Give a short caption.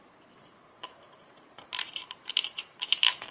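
A small stiff brush scrubbing dirt out of the grooves of an Stgw. 57 rifle's pistol grip in a run of quick strokes.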